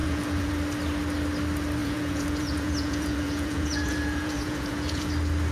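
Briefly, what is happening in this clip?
Small birds chirping in short high notes.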